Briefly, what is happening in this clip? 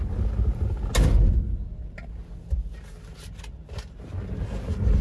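Handling and movement noise in the cab of a 1954 Ford F100 pickup: irregular low rumbles and clunks.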